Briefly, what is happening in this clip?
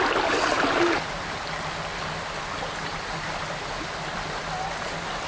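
Running stream water, a steady rush.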